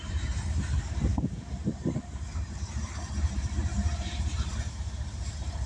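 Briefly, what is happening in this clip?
Kansas City Southern freight train of covered hopper cars rolling past close by.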